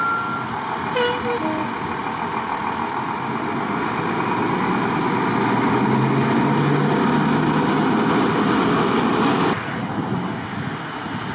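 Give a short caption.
Road traffic: trucks and cars driving past, their engines and tyres swelling in loudness.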